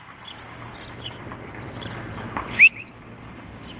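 Small birds chirping now and then over steady outdoor background noise, with one brief, loud, high squeal rising in pitch about two-thirds of the way through.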